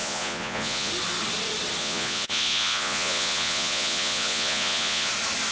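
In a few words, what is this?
hiss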